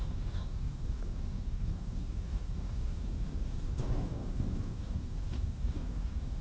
New road into Saemangeum wetland area, inside Saemangeum seawall - Steel fence across wetland
Inside the Saemangeum seawall, a 7ft steel sheet wall runs beside new roading into the tidal wetland.
Jeollabuk-do, South Korea, 4 May 2017